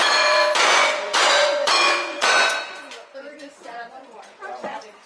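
Five single-action revolver shots about half a second apart, each answered at once by the ringing clang of a steel plate target being hit. The rings die away after the fifth shot.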